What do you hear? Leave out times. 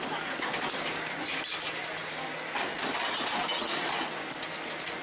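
Metal parts and tools clinking and knocking in quick, irregular strikes as a crew reassembles a 1951 Jeep by hand, over crowd chatter.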